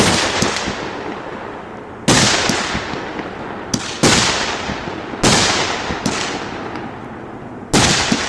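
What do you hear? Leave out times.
A 100-shot, 1.5-inch consumer fireworks cake (TT-0314 «Фейерверк 100») firing.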